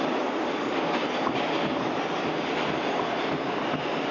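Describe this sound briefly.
Inside an R160 New York subway car running at speed through a tunnel: steady rumble of wheels on rail, with occasional sharp clicks from rail joints.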